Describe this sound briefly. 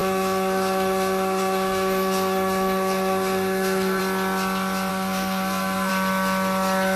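Mini milking machine's vacuum pump motor running with a steady hum while the teat cups are on a cow.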